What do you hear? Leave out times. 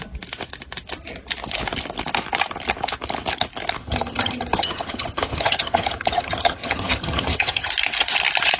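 Fingers tapping and clicking on an Xbox 360 controller's plastic shell and buttons in a fast, dense patter of small clicks.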